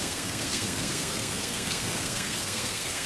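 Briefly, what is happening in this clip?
Medium rainstorm: steady rain hissing throughout.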